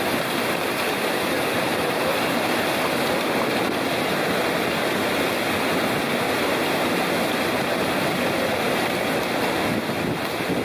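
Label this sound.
rushing water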